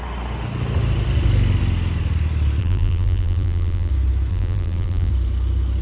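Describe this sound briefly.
Porsche 911 Targa (992) twin-turbo flat-six pulling away at low speed.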